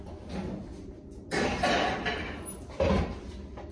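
Kitchen oven being loaded: a scraping slide of about a second as the glass baking dish goes onto the rack, then a sharp, loud thump of the oven door shutting about three seconds in.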